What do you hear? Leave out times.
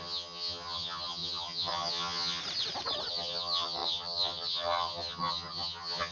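Chickens clucking and calling as they feed from a bowl, over a steady, dense high-pitched chirping.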